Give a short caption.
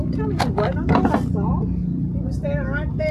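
Aerosol can of whipped cream spraying.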